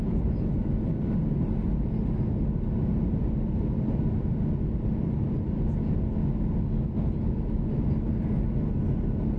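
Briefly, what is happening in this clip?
Airliner cabin noise of an Akasa Air Boeing 737 MAX heard from a window seat beside the engine: the steady drone of the CFM LEAP-1B engine and rushing airflow during descent, with a constant low hum under it.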